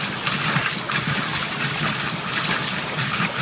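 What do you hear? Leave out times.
Old Magic Chef top-load washer agitating: water and clothes sloshing in the tub over a steady low hum from the machine, continuous and even.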